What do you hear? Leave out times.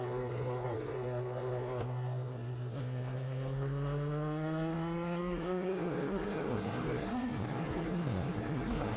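Honda CBR600 F2's inline-four engine while riding, heard with heavy wind rush on the helmet microphone.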